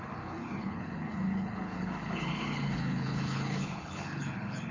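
Hot oil sizzling as cubes of semolina-potato snack shallow-fry in a pan, under a louder low motor-vehicle engine drone that swells and then fades over several seconds.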